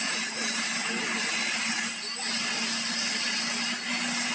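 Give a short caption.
Helicopter running on the ground: a loud, steady turbine whine with rotor noise and a constant low hum.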